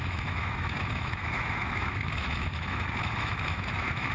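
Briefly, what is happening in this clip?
Skydiving freefall wind rushing over a helmet camera's microphone, loud and steady: a low rumble with a hiss above it.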